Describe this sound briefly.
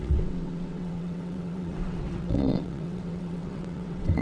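Stone pestle knocking and crushing a block of gym chalk in a stone mortar.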